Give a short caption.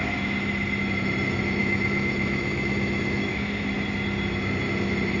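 Baker band sawmill's hydraulic power unit running: a steady hum with a constant high whine.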